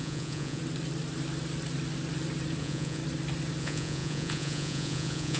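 A steady low machine hum with an even hiss over it, and a few faint clicks.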